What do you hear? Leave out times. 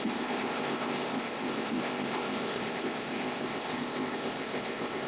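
Pullmax-type reciprocating sheet-metal machine running, its tool striking rapidly and steadily on aluminium sheet as the sheet is fed through, a dense, even clatter.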